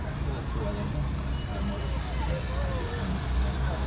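Car engine and road noise heard from inside a slowly moving car, a steady low rumble, with faint voices in the background.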